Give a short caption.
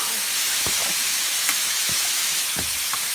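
Steady rushing of a forest waterfall.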